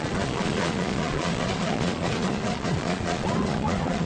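Steam tank locomotive working hard up a grade: its exhaust chuffs come in a quick, even rhythm. The wheels of the passenger coaches rumble and clack along the track as they roll past.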